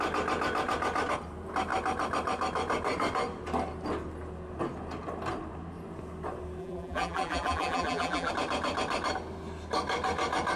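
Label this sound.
hydraulic breaker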